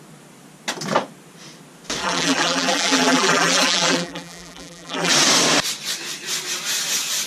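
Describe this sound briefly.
A few knocks from the packing.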